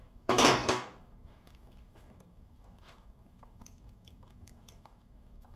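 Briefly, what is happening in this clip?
Hand ratchet clicking in short bursts as 10 mm bolts are turned out of a Honda CB550 cylinder head.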